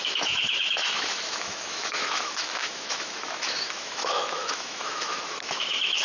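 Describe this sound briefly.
Footsteps on a leaf-littered forest trail, with leaves and twigs crunching underfoot.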